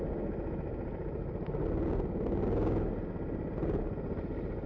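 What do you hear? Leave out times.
Go-kart's small engine running, heard from the driver's helmet together with wind and rattle of the kart.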